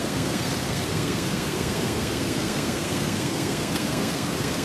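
Steady rushing of a nearby waterfall, with a few faint clicks of a knife shaving a wooden stick.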